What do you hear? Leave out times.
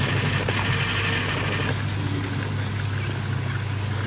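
G scale model electric railcar running on garden track.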